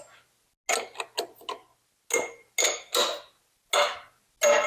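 About ten short metallic clicks and clinks at uneven intervals, the last the loudest and ringing briefly: small metal parts and tools handled on a K.O. Lee tool and cutter grinder while its belt pulleys are being swapped, with the machine stopped.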